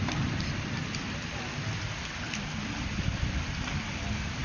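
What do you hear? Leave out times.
Steady heavy rain falling on a flooded street, with scattered sharp ticks of drops over a low rumble.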